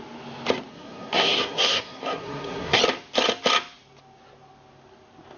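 A screw being driven up through the UTV's aluminium roof to fasten the speaker bar, heard as short mechanical bursts: a longer one about one and a half seconds in, then three quick ones around three seconds in.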